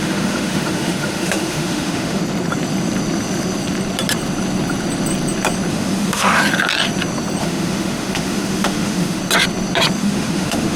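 Metal spatula stirring beans and tomato masala in a steel frying pan: scattered sharp taps and clinks on the pan, with a longer scrape about six seconds in, over a steady low hum.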